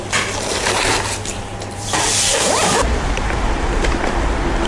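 A plastic food bag rustling as it is stuffed into an insulated delivery backpack, with a loud rasp lasting about a second as the bag is closed. About three seconds in it cuts abruptly to a steady low rumble of wind on the microphone of a moving e-bike.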